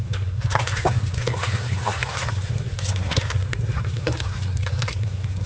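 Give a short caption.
A hooked white bass splashing and thrashing at the water's surface as it is reeled in.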